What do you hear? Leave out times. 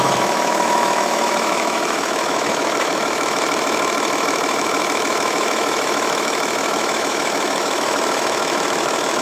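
Audi A6 C5 2.5 TDI V6 diesel engine running just after starting.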